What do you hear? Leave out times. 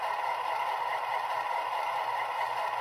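Soundtraxx Tsunami2 sound decoder playing an Alco diesel prime mover at idle through a small ESU Sugar Cube speaker in a model locomotive: a steady, thin engine drone. Part way through there is a click and, shortly after, a brief hiss of air.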